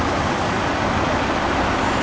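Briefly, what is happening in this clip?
Honda Motocompo with a 106cc engine and Pentagon silencer idling steadily through its exhaust.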